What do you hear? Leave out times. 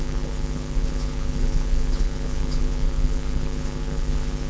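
Steady electrical mains hum, a low buzz with many evenly spaced overtones, with a few faint ticks from a marker drawing on a glass lightboard.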